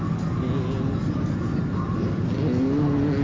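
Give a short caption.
Pickup truck engines idling steadily, with men's voices calling out several times over them.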